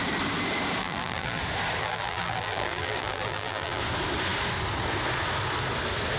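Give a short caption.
Boeing 767-300ER airliner landing on a wet runway: loud, steady jet engine noise mixed with the hiss of spray thrown up by the wheels.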